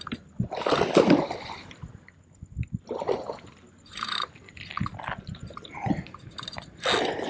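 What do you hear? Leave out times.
Spinning reel being cranked in bursts, its gears turning, with handling noise on the rod, while a big snook is played on light 15 lb line.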